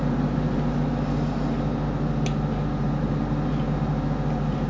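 Steady low electrical hum with faint hiss from the recording setup, and two faint sharp clicks, one about halfway through and one near the end, typical of a computer mouse being clicked.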